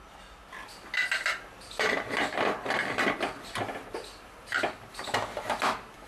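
A kitchen utensil clinking and scraping against a cooking pot. A few knocks come about half a second in, then a busier stretch of scraping and knocking, then several separate sharp knocks near the end.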